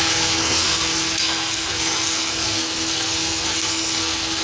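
Small prawns sizzling in hot oil in a kadai while a spatula stirs and scrapes through them, with one sharp tap about one and a half seconds in.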